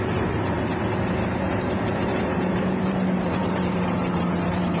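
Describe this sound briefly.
Caterpillar excavator's diesel engine and hydraulic pump running steadily under load, powering a hydraulic pile cutter as it crushes a concrete pile.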